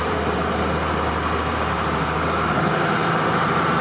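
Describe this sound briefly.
Heavy diesel snow-clearing machinery, snowblower loaders, running steadily at work.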